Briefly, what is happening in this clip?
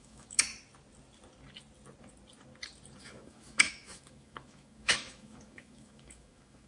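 A person eating Korean instant noodles close to the microphone: chewing and eating noises come in irregular short bursts.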